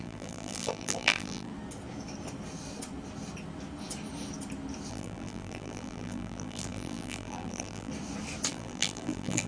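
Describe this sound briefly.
Close-up chewing and crunching of crisp snack chips and cookie puffs, with scattered small crunches.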